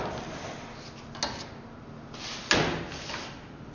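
A sharp knock about two and a half seconds in, with a short fading ring, and a fainter knock a little earlier.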